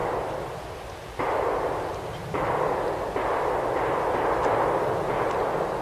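Distant gunshots from a rifle range, about five shots roughly a second apart. Each is a sudden, muffled report that rolls on in a long echo through the woods.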